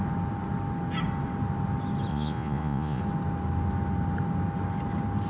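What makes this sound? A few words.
background rumble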